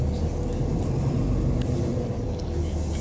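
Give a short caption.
Inside a New Flyer XDE40 diesel-electric hybrid bus under way: a steady low drone from the Cummins ISL9 diesel and drive, with a steady whine above it and a few light rattles.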